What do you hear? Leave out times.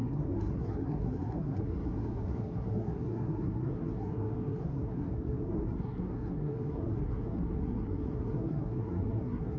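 Steady cabin noise inside an Airbus A220-300 in flight: the even drone of its Pratt & Whitney geared turbofan engines and the airflow over the fuselage, heaviest in the low range and unchanging throughout.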